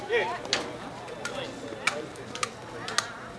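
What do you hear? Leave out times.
Indistinct voices of softball players and spectators calling out and chattering across the field, with scattered sharp clicks and knocks throughout.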